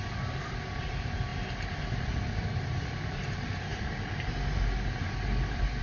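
A steady low rumble that swells about four and a half seconds in, with a few faint sharp clicks over it.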